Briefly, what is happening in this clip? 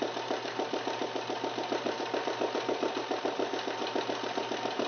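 Kenmore 158.1914 sewing machine running steadily at speed with a rapid, even needle stroke, sewing a zigzag satin stitch in free-motion embroidery. It sounds as it should, freshly rethreaded and with a new needle.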